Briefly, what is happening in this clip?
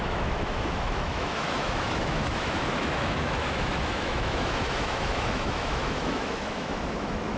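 Whitewater rushing and churning steadily around a river-rapids raft as it floats down a concrete rapids channel, heard from on board, with wind buffeting the microphone.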